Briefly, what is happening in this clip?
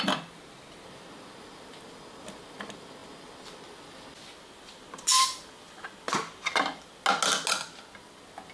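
Kitchenware being handled on a counter: scattered clinks and knocks.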